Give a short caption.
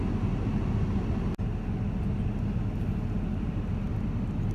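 Steady low rumble of airflow and engines inside a Boeing 787-9 passenger cabin in flight.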